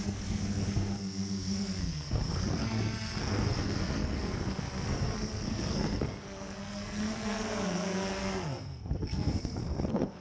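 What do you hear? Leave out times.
Traxxas Aton quadcopter's motors and propellers buzzing, heard close up from the onboard camera, with a steady high whine above.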